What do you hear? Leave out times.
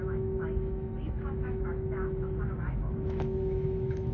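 Cabin noise of an Airbus A321neo taxiing after landing: a steady low rumble of the idling engines.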